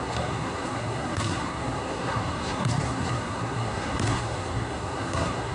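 Volleyball being hit back and forth in play: four sharp smacks of the ball, roughly one every second and a half.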